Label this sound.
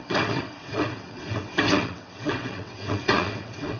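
drill bit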